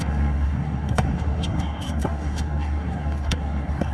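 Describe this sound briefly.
Tennis rally.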